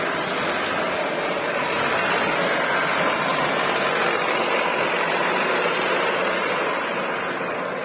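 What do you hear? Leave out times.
Heavy machinery diesel engine running steadily.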